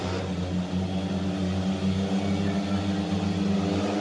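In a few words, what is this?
speedway motorcycle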